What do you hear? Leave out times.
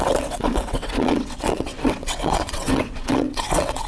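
A person biting and chewing a sheet of hard moulded ice cubes: a steady run of crisp crunches.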